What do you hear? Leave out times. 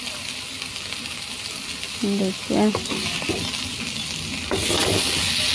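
Mixed vegetables sizzling in hot oil in a pan, stirred with a few knocks against the pan.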